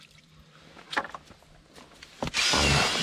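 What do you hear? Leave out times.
Soft rustling and scraping of groundbait being worked by hand.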